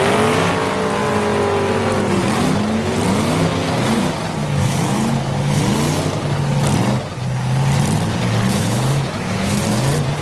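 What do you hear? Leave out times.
Several full-size demolition derby cars' engines revving up and down as they drive through mud, with a few sharp knocks of cars hitting each other.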